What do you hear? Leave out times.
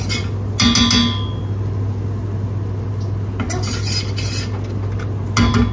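A metal spoon stirring and scraping flour into melted butter in a stainless steel saucepan, making a roux, over a steady low hum.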